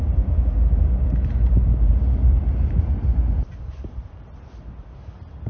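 Wind buffeting the microphone outdoors, a loud low rumble that cuts off abruptly a little past halfway. After it comes quiet open-air background with a few faint knocks.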